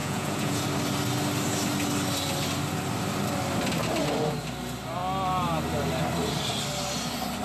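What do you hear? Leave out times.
Diesel engine of a W130 wheel loader running steadily under working load, heard from the operator's cab, its pitch shifting as the bucket pushes brush and soil.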